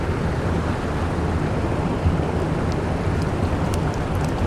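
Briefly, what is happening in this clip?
Small mountain stream running over a shallow, rocky riffle: a steady rush of flowing water.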